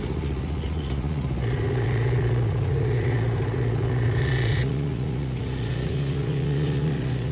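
Cabbing machine motor spinning a felt polishing pad as an opal is polished with cerium oxide: a steady hum that drops in pitch about one and a half seconds in and rises again about four and a half seconds in.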